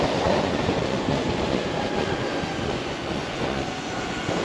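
Steady rush of wind and road noise while riding a LiveWire electric motorcycle.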